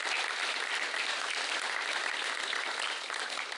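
Audience applauding: many hands clapping in a steady patter that begins to die away near the end.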